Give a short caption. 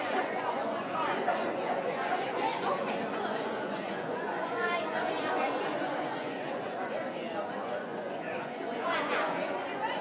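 Many people chattering at once, an indistinct, fairly faint hubbub of overlapping conversation with no single voice standing out.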